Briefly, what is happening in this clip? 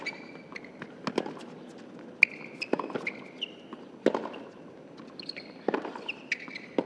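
Tennis rally on a hard court.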